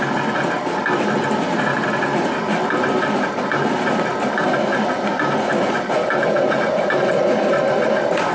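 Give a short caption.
Portable 15-inch cutting plotter running through a rubber sandblast-stencil job.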